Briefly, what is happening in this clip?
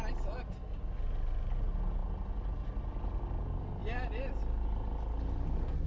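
Honda four-cylinder engine accelerating hard at full throttle.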